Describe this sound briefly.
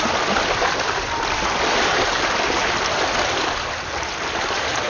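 Ocean surf washing onto the shore.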